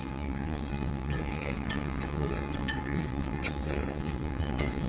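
Steady low background rumble with a few scattered faint clinks of dishes and chopsticks on tableware.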